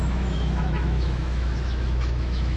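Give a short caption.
Steady low hum of a motor vehicle engine running close by, over general street traffic noise.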